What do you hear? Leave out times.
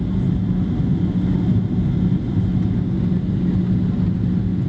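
Steady cabin noise of a Boeing 737-700 on approach: the CFM56-7B turbofans' drone and air rushing past the fuselage, heard inside the cabin by the wing, with a constant low hum.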